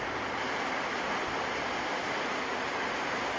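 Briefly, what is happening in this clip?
Heavy rain pouring onto a corrugated metal roof: a steady, even rush of noise that holds at one level with no let-up.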